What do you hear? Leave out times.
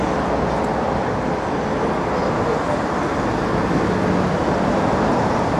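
Street ambience: a steady hum of road traffic.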